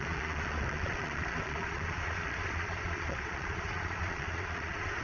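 Steady wind noise on the microphone outdoors: an even rushing hiss over a rough, fluttering low rumble, with no distinct splashes.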